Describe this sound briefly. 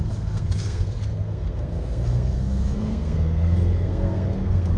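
Motor vehicle running, a steady low rumble of engine and road noise.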